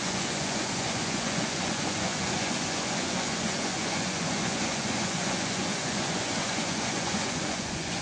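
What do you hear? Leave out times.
Small waterfall pouring into a rock pool: a steady rushing of water.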